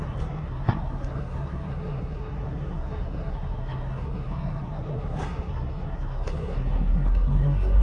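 Alexander Dennis Enviro 500 MMC double-decker bus engine idling steadily, heard from on board, with two sharp clicks. About seven seconds in, the engine gets louder and its pitch climbs as the bus pulls away.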